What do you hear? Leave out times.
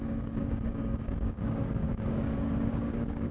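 Snowmobile engine running at a steady high cruising speed, a constant drone over rushing track and wind noise.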